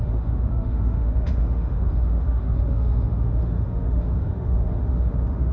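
Steady low rumble of a moving road vehicle heard from inside its cabin: tyre and engine noise, with one short click about one and a half seconds in.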